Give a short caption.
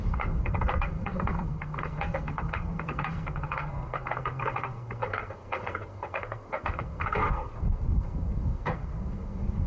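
Small gasoline engine of a homemade band saw sawmill running at a steady idle.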